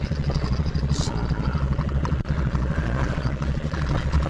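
Small boat's outboard motor idling steadily, a low, fast, even pulsing.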